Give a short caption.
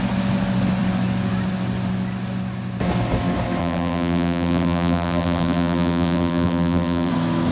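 Motorboat engine running steadily at speed while towing, over rushing wind and water from the wake.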